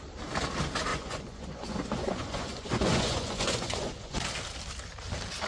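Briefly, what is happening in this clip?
Fan palm leaves rustling and crackling in irregular bursts as they are handled and tied onto a bamboo rail.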